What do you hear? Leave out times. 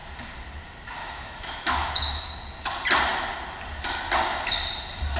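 Squash rally: the ball is struck by racquets and smacks off the court walls.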